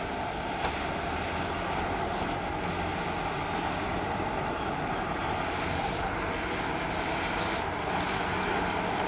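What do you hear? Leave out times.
Heavy diesel construction machinery running steadily, a continuous engine drone with faint intermittent clanks.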